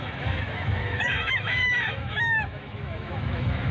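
A rooster crows once: a call of several linked notes lasting about a second and a half, starting just over a second in, over a steady low background din.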